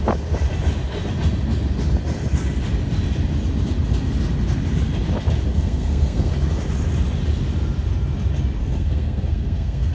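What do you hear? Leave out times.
Freight cars of a long BNSF train rolling past close by: a steady low rumble of steel wheels on rail, with a few faint clicks.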